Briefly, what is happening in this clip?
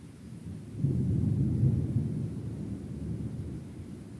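Thunder rumbling in rolling waves.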